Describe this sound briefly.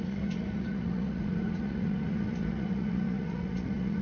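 Jet engines of a Ryanair Boeing 737 heard from inside the cabin while taxiing.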